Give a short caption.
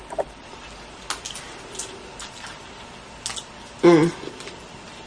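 Small wet mouth smacks and clicks as steamed blue crab is picked apart by hand and the meat sucked from the fingers.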